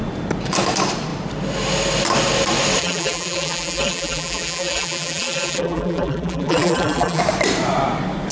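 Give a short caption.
Automated assembly tooling working on an aluminium engine cylinder head: sharp metallic clicks and clanks.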